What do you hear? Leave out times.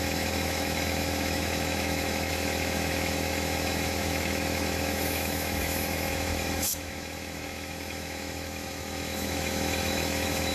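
Air compressor running steadily while a car tyre is filled with air at the valve stem. Three sharp clicks break it.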